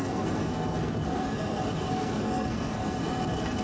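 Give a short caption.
Cabin noise of a Bombardier CRJ-200's two rear-mounted GE CF34 turbofans at full takeoff power: a steady loud roar with several high whining tones, through the takeoff roll and into the climb.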